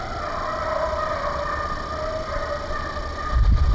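Walker hounds bawling on a running deer's trail: long, drawn-out, slightly wavering howls that carry on without a break. A low rumble comes in near the end.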